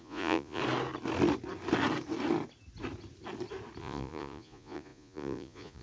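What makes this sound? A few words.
balloon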